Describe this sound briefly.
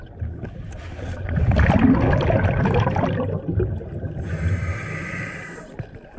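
A scuba diver breathing through a regulator, heard underwater.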